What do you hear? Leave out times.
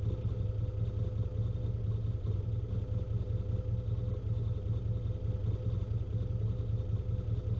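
Off-road vehicle engine idling steadily: a constant low drone that never revs.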